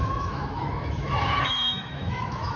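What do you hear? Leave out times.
Echoing gym noise at a volleyball match: players' voices calling out and a ball thumping on the hardwood court.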